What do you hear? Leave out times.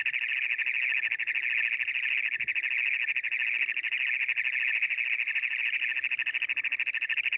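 Great Plains toad's mating call: one long, loud, unbroken trill held through the whole stretch, the male calling with his vocal sac fully inflated.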